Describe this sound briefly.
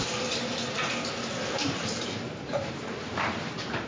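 Tap running into a washbasin while hands scoop and splash the water.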